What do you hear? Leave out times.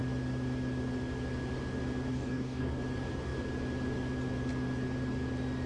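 Beechcraft King Air's twin PT6A turboprop engines and propellers droning steadily, heard inside the cockpit, with a constant low hum and a thin high tone.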